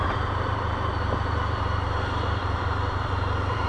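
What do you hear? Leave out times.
Motorcycle engine running at low speed.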